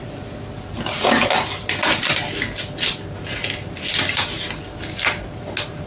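Glossy plastic chocolate-bar wrapper crinkling as it is handled: a string of irregular sharp crackles starting about a second in, the loudest a little past five seconds.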